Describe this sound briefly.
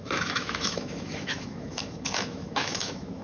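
Trading cards and a foil pack wrapper being handled: scattered light clicks and taps with a few brief rustles.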